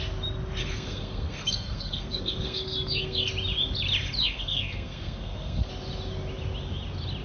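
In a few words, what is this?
bird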